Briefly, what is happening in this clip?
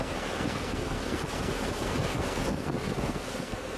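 K-13 motorboat running fast under power: steady engine noise under loud rushing water and wind on the microphone, with many short knocks as the hull meets the waves.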